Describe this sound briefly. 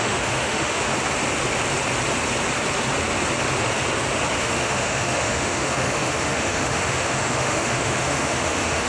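Water pouring out of a corrugated metal culvert pipe and cascading down rocks into a creek pool: a steady rush of falling water.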